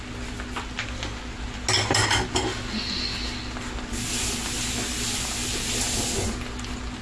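A quick cluster of clinks from dishes and utensils knocking together about one and a half seconds in, the loudest sounds, followed by a soft hiss lasting about two seconds, over a steady low hum.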